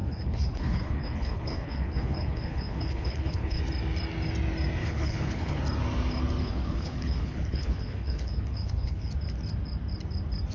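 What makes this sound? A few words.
scissors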